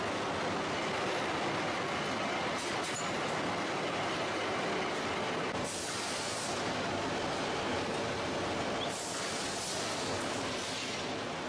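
Hot steel rolling mill running: a steady, dense clatter and rumble of glowing bar travelling through the roll stands and along the roller troughs, with two short bursts of hiss about halfway through and a few seconds later. The din fades away near the end.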